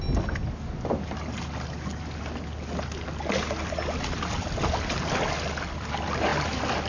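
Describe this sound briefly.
Shallow seawater lapping and splashing around feeding stingrays.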